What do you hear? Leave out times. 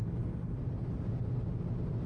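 2014 VW Golf VII R's turbocharged 2.0-litre four-cylinder engine heard from inside the cabin, pulling hard at high speed over steady road and wind noise.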